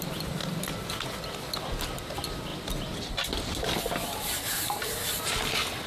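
Sporadic light knocks and clicks of hands, dough and a wooden rolling pin on a stone slab as paratha dough is shaped and rolled out, with a soft scraping hiss in the second half.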